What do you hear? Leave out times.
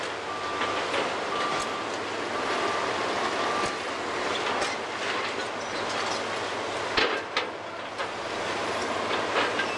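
Excavator engine and hydraulics running steadily under load while an NPK U31JR concrete pulverizer crushes concrete, with sharp cracks and snaps of breaking concrete scattered through.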